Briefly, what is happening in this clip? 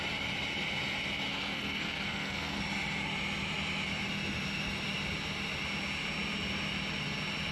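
Wagner heat gun blowing steadily, its fan motor humming under the rush of hot air as it warms paint protection film to shape it into a door handle recess.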